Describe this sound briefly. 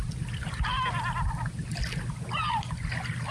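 Birds calling in many short, repeated notes over a steady low rumble.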